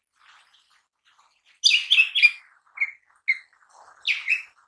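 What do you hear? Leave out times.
Lesser green leafbird (cucak ijo mini) singing: faint calls.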